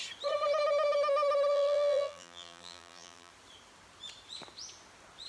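One long, steady whistle-like tone of nearly two seconds, given as a station attendant's 'all clear' signal; after it, faint birds chirping.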